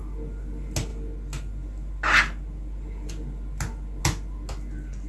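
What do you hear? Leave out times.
Metal spoon knocking and scraping as cake batter is scraped out of a mixing bowl and spread in a foil baking tin: a handful of separate clicks and knocks.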